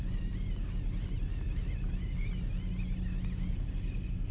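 Fishing boat's engine running steadily, a low even hum with a faint wavering whine above it.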